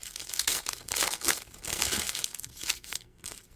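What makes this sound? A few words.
foil wrapper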